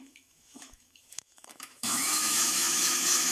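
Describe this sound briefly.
Kitchen mixer-grinder (mixie) churning milk cream into butter in its steel jar. After a few knocks as the jar is set in place.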